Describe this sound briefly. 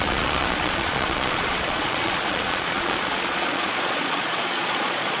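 Steady rushing of flowing water.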